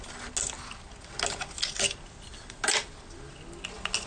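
A scattering of light clicks and taps from hands handling parts in a car's engine bay, the sharpest about half a second in, at two seconds and near three seconds.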